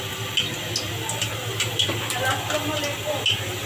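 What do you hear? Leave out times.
Oil heating in an aluminium pot, giving scattered faint crackles and small pops over a steady low hum.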